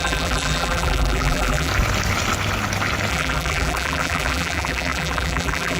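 Coconut milk pouring from a plastic measuring jug into a clay pot of banana stem curry: a faint, steady pouring and splashing of liquid.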